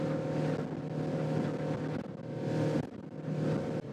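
A small boat's engine runs steadily under way, heard from inside the pilothouse cabin, with a rush of water and wind that surges and eases every second or so as the hull runs through the chop.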